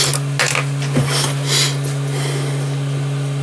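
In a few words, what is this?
circuit board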